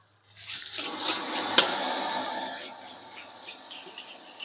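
Fried rice sizzling loudly in a hot steel wok as a spatula stirs freshly added sweet soy sauce (kecap manis) through it. The hiss builds about half a second in and dies down after about three seconds, with a few spatula knocks against the wok.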